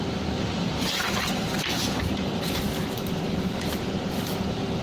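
Soft handling noises: a short rustle about a second in, then a sharp click and a few faint ticks, over a faint steady hum.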